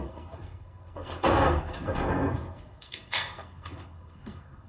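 Refrigerator door shutting with a thump about one and a half seconds in, followed by two sharp clicks as a milk carton is handled and opened.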